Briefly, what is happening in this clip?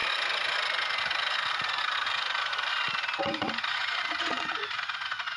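Corded circular saw cutting through bamboo poles.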